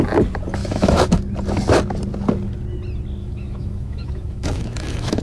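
Clicks and knocks of a bass boat's deck storage hatch and a clear plastic tackle box being opened and handled. The loudest knocks come a little over half a second and about one and a half seconds in, with a steady low hum underneath.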